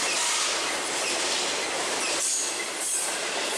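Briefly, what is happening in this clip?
Freight cars of a BNSF intermodal stack train rolling past at close range: a loud, steady wheel-on-rail rumble and rattle, with irregular clicks as the wheels pass over rail joints.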